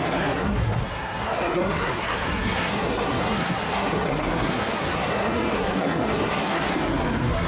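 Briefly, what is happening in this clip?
Whitewater rapid rushing around the bow of an inflatable kayak running it: a steady rush of churning water, with spray and wind buffeting the microphone close to the surface.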